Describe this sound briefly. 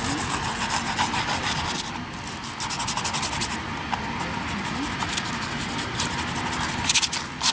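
Hands rubbing back and forth over a sheet of paper on a clipboard, grinding crushed leaves and petals into it with rapid rubbing strokes.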